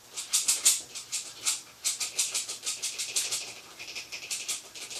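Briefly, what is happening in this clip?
Annatto seeds rattling through a plastic funnel into a plastic water bottle: a quick, irregular run of light ticks and rustles.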